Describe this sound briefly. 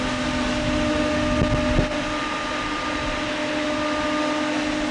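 John Deere 310 X-Tier battery-electric backhoe working, with no diesel engine running: a steady electric whine and hum from its motor and hydraulics.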